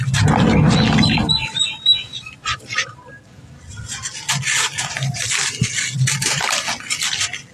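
Dry red sand being crumbled by hand into a tub of water. About half a second in, a lump drops in with a heavy, low plop. After a short lull, gritty crumbling crackles as sand pours from the hands onto the water.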